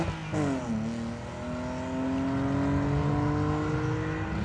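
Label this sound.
race car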